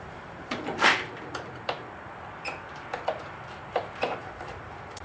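Scattered clicks and light knocks of a hand tool working the hose clamps on a car's rubber intake air hose, the loudest about a second in.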